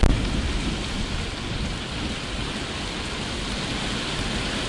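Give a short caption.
Heavy rain pouring steadily.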